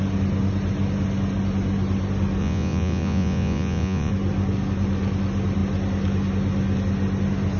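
Steady low mechanical hum of a kitchen appliance, with one sharp click just after the start. Under it, Arabic coffee is poured through a mesh strainer into a thermos flask.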